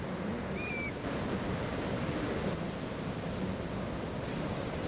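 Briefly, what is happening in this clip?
Steady rushing noise of a C-5M Super Galaxy's four turbofan engines as the transport banks through a slow flyby.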